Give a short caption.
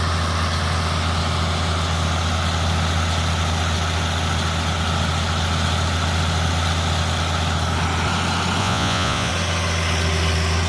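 Fiat 1000 DT Super tractor's diesel engine running steadily while it pulls and drives a Gallignani 9300 round baler baling hay.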